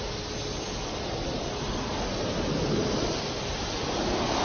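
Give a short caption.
Twin MiG-21 jet engines of the Big Wind fire-fighting vehicle running at high power, a steady loud roar as water is injected into their exhaust stream to blow out an oil-well fire.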